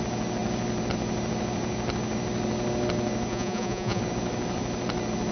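Steady hiss and electrical hum, with a faint tick about once a second.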